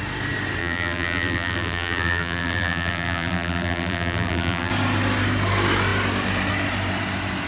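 A motor vehicle engine running unseen, a steady low hum that grows louder toward about six seconds in and then eases off as it passes.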